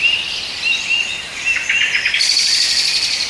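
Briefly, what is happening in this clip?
A forest chorus of many birds calling and chirping.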